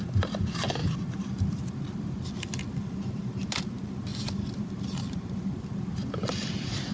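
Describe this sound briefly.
Paper-and-tape model truck being handled: scattered light paper crinkles and small ticks.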